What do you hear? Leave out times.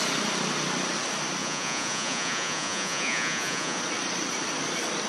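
Steady outdoor ambience of insects calling, a constant high buzzing tone over an even hiss.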